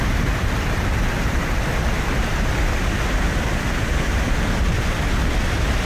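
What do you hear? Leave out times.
Kalambo Falls heard from the brink: a loud, steady rush of river water pouring over the cliff edge, with a deep rumble under it.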